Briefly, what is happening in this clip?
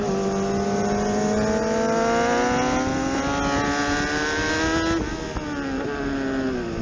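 Kawasaki ZX-10R inline-four engine heard onboard at racing speed, with a constant wind rush.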